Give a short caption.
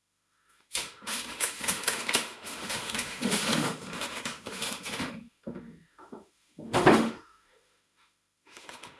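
Handling noise from a boxed quadcopter and its moulded plastic packaging.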